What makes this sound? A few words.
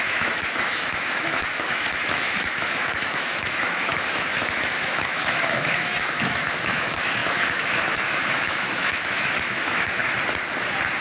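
audience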